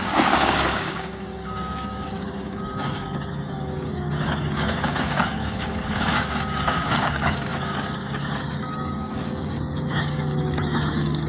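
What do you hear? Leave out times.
Forestry mulcher on a compact track loader shredding a mesquite tree and brush, the diesel engine running steadily under load.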